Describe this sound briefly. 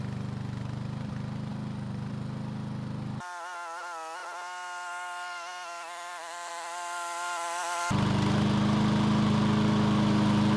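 Remote-control tracked lawn mower running steadily while it carries a rider up a steep slope.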